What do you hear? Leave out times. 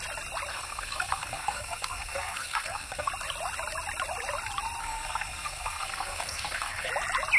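Small stream trickling and babbling steadily over stones.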